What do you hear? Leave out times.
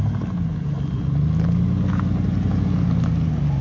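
Chevrolet Silverado pickup's engine pulling up a rocky dirt trail. Its pitch rises and falls repeatedly with the throttle, and it grows louder as the truck comes close.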